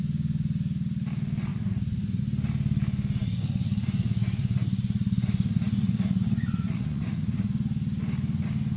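An engine running steadily with a fast, even low throb.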